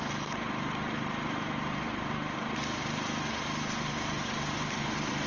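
A small engine running steadily, with an even hum.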